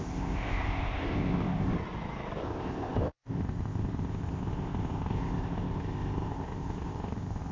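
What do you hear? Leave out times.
A vehicle running on the road: steady engine and road noise.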